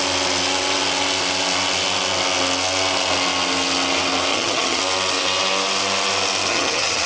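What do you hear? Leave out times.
Two 50cc two-stroke gas engines of 89-inch 3DHS Slick aerobatic RC planes running together, their pitches rising and falling with the throttle as the planes manoeuvre.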